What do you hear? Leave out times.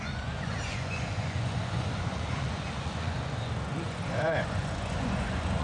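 Bicycle riding noise picked up by a bike-mounted camera: a low rumble of tyres and wind.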